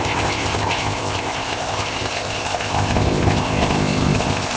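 Mitsubishi Pajero V6 engine running at low speed as the 4x4 crawls over rough, muddy ground, its note growing louder about three seconds in, over a steady hiss.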